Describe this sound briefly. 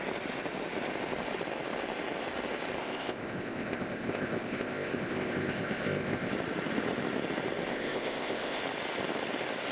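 Small ground firework fountain (a 'Vulkan') spraying sparks.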